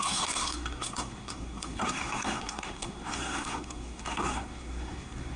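VHS video player's tape mechanism: a steady whine stops with a slight drop in pitch, then irregular clicking and clattering for about four and a half seconds as the tape tangles in the head.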